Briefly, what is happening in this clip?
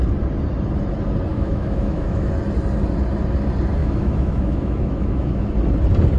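Steady low rumble of road and engine noise inside a moving car.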